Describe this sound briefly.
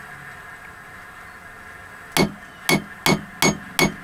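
Hammer giving gentle taps to a steel socket used as a drift, driving out a carbon-seized Yanmar 2GM diesel pre-combustion chamber: one tap, a pause.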